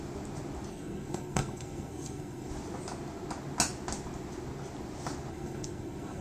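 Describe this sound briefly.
Sharp, irregular clicks and taps of a screwdriver and loose screws on the plastic back cover of a Thomson 32-inch LED TV as its screws are taken out, over a steady low background hum.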